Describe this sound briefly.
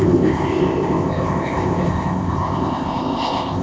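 Several small dirt-track race cars' engines running hard at once, their pitches rising and falling as they accelerate and lift around the oval.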